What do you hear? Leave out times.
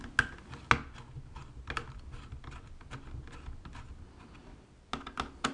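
Screwdriver tightening the laptop heatsink's screws down onto the processor and graphics chip, corner to corner.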